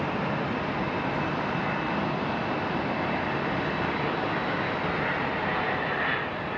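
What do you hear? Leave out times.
McDonnell Douglas MD-11 freighter's three jet engines on landing approach and flare.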